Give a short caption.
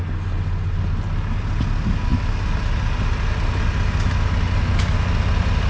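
Construction machine's engine running steadily at roadworks, a low drone that grows a little louder, with a few faint clicks over it.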